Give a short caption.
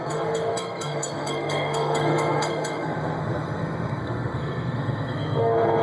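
Norfolk Southern freight locomotive's horn sounding two long chorded blasts for the crossing.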